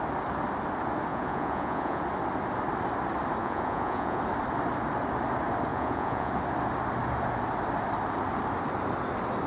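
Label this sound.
road traffic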